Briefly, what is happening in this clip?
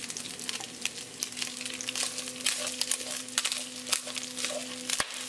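Bacon frying in pork lard in a glazed clay cazuela, sizzling with many small crackles as a wooden spatula stirs it. A steady low hum runs underneath.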